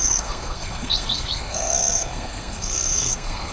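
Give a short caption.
Outdoor wildlife soundscape.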